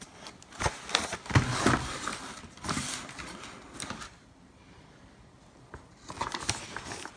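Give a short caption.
Cardboard product box being handled and turned over: irregular scraping and rustling in two spells, with a couple of sharp knocks.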